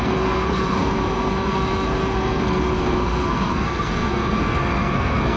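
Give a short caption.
2017 Honda CBR1000RR SP1's inline-four engine pulling hard at high revs in sixth gear, its note rising slowly as the bike accelerates from about 210 to 260 km/h. Heavy wind rush runs under the engine.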